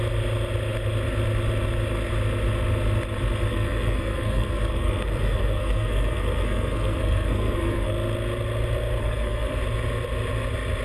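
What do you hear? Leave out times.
Motorcycle engine running at road speed, heard from a mount by the front fender, under heavy wind and tyre noise.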